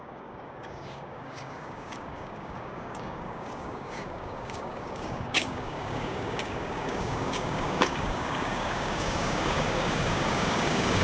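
Road traffic noise from cars, growing steadily louder, with two short sharp clicks about halfway through.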